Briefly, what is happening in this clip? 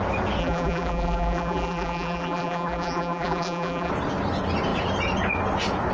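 Cage birds chirping: many short, scattered high calls over a steady low hum.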